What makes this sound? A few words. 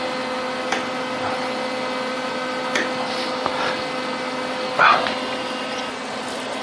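wrench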